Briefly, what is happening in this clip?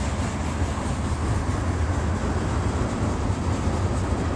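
Freight train of tank cars rolling steadily past at close range: a continuous loud rumble and rattle of steel wheels on the rails, with faint clicking from the rail joints.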